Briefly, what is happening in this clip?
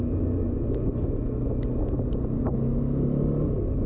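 Bajaj Dominar 400's single-cylinder engine running steadily on the move, with wind rumble on the microphone.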